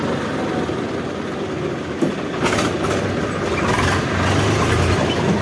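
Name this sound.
tractor engine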